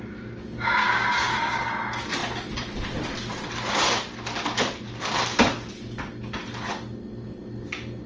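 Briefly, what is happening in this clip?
Dishes, containers and packaging being handled and set down on a table: a run of clinks, knocks and rustling.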